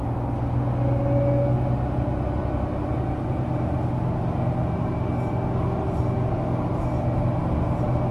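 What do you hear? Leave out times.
Solaris Urbino 12 III city bus engine running on the move, heard on board as a steady drone. The engine note rises and falls gently a couple of times, with a few faint clicks.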